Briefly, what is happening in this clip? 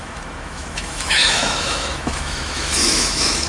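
Three short, hissy breaths close to the microphone.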